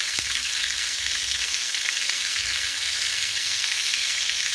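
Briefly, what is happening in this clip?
Fish frying in hot oil.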